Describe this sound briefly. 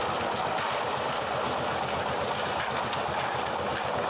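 Concrete mixer running with its drum turning: a steady, loud mechanical running noise that holds even throughout.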